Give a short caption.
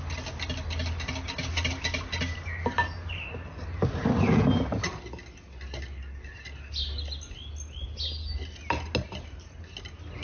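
Metal wire whisk stirring batter in a glass mixing bowl, with a few sharp clinks against the glass. Small birds chirp faintly in the background.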